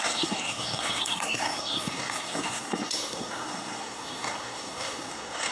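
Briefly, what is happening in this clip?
Hoofbeats of a horse cantering on a sand riding arena.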